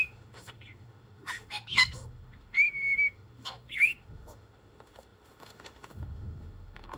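Budgerigar chirping and whistling: a warbling chirp right away, a few clicking chirps, a short held whistle about two and a half seconds in and one more chirp, then only a few faint clicks.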